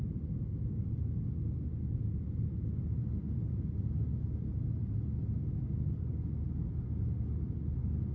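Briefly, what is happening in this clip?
Boeing 737-800's CFM56-7B jet engines running at climb power just after takeoff, heard inside the cabin as a loud, steady low rumble.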